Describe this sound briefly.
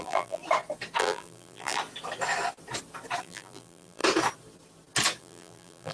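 Electric household sewing machine stitching fabric in two runs.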